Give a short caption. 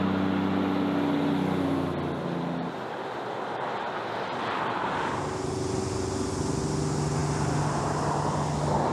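Heavy trucks and cars passing on a highway.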